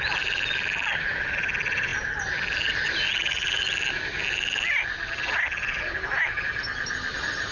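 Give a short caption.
Frogs croaking.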